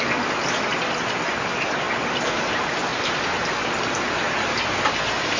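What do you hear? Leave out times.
Heavy rain falling steadily, a dense even hiss with scattered individual drops ticking through it.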